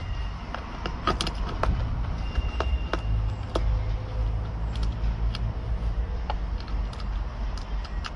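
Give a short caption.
Scattered light clicks and rattles of a hand screwdriver, small screws and a metal plate being undone and handled under a motorcycle seat, over a steady low rumble.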